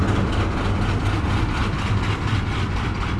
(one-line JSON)
{"title": "Recordings in a Fatsia, Malvern, Worcestershire, UK - Steam Engine Passes", "date": "2021-07-31 16:07:00", "description": "Strangely a steam engine drove up the road so I put out the mics and another one came by.\nMixPre 6 II with 2 x Sennheiser MKH 8020s protected in a home made windjammer.", "latitude": "52.08", "longitude": "-2.33", "altitude": "120", "timezone": "Europe/London"}